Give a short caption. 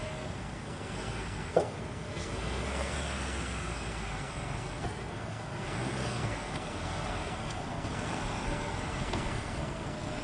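Ford Ranger pickup's engine running at low revs as it crawls up a rutted, rocky off-road climb.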